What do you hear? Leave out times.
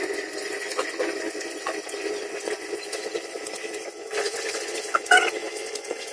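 Two people eating with their hands: faint chewing and lip smacks, and the small wet taps and rustle of fingers picking rice and fish off a banana leaf, with a few sharper clicks.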